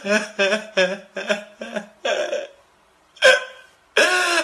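A man sobbing loudly in short, rhythmic, wailing gasps, about three a second, then a brief pause, one sharp cry, and a longer wail near the end.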